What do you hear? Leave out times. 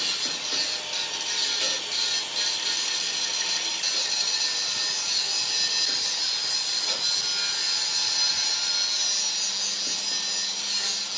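Metal being cut, ground or filed.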